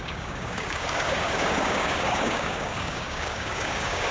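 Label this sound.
waves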